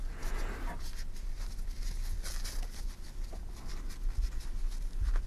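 A microfiber cloth wiping and drying small metal knife parts, the handle scale and blade: faint rubbing, with scattered light clicks as the parts are handled.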